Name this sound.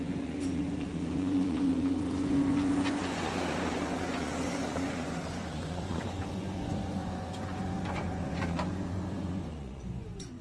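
skid steer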